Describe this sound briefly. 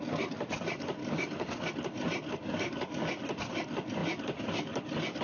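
Old 20 HP stationary diesel engine running steadily, with a fast, even mechanical clatter from its moving parts.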